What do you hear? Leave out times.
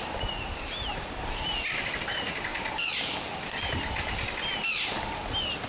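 Vultures feeding at a carcass.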